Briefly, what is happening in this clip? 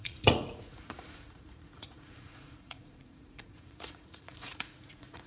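Clear plastic shrink-wrap being torn and crumpled off a cardboard product box.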